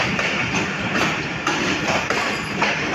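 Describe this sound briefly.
Passenger train coaches rolling slowly past, the wheels clacking over rail joints.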